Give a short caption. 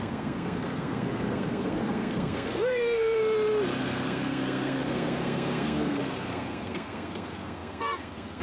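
Motorcycle engine running on the move in city traffic, with a vehicle horn.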